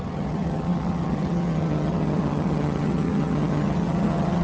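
Steady electrical hum with one strong low tone and several fainter higher tones over faint hiss, slowly growing louder.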